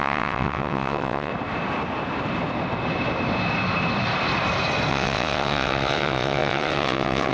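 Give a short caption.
Airliner taking off at takeoff power: a steady, loud engine rush with a high whine that slowly falls in pitch as it goes past.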